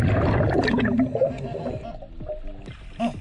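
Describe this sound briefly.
Underwater sound of a scuba diver breathing through a regulator.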